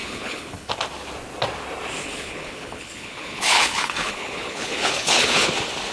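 New RV awning fabric sliding and rustling as it is pulled along the camper's awning rail: two swishes about a second and a half apart in the second half, after two light clicks.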